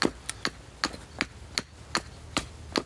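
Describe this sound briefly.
Small hatchet chopping into a hand-held stick resting on a wooden chopping block, roughing out one side of a wooden wedge.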